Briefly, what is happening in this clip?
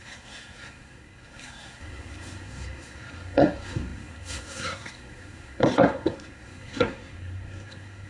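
Plywood jig, boards and small clamps being handled on a wooden workbench: scattered knocks, taps and clicks of wood on wood.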